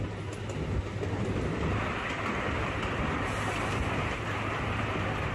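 A miniature train running along its track, heard from aboard an open passenger car: a steady rumble under a constant low hum, with now and then a sharp click of the wheels on the rails. A hiss grows louder about two seconds in and stays.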